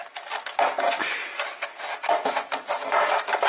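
Hard plastic slot-car display case being handled: a sharp click about half a second in, then scraping and rubbing with a couple of light knocks.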